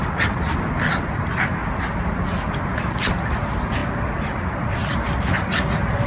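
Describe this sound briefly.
Two terriers play-fighting on grass.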